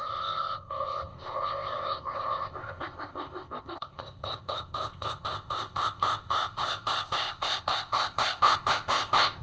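A vocal hen cackling: a few drawn-out calls, then rapid clucks about four a second, ending in one loud squawk near the end.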